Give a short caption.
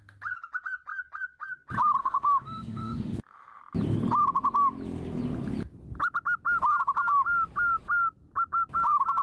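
Zebra dove (perkutut) calling, labelled as a female's call: phrase after phrase of quick, high staccato coo notes, each run ending in a couple of lower, drawn-out coos, with short breaks between phrases. Several phrases break off abruptly, as in an edited recording.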